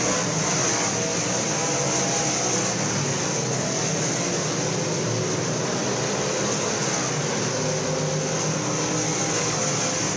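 Engines of several southern sport mod dirt-track race cars running hard around the oval, many engine notes overlapping in one loud, steady sound.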